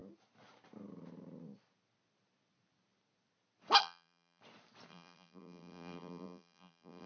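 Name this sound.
dog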